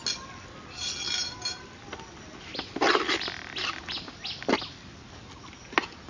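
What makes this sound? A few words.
ladle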